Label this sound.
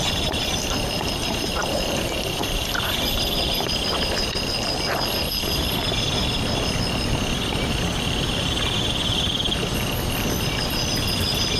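insects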